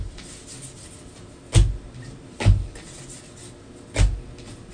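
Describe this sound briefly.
A stack of Bowman baseball cards being flipped through by hand, each card slid to the back of the stack with a short click.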